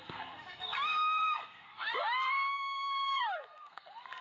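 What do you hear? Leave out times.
Football spectators cheering, with a high voice close by letting out three long held yells.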